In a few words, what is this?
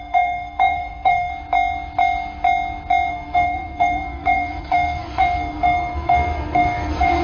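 freight train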